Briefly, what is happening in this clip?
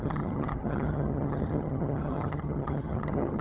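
Bicycle rolling fast over a rough dirt forest trail: steady tyre rumble and wind on the microphone, with short rattles and clicks from the bike over bumps.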